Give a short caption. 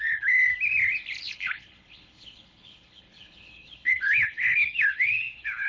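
A songbird singing.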